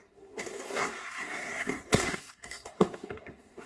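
Hands handling a cardboard shipping box: a rubbing, scraping stretch for about a second and a half, then two sharp knocks against the box.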